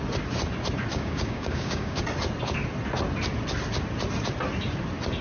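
Chinese cleaver rapidly slicing green onions on a plastic cutting board: a quick, even rhythm of sharp knife knocks against the board.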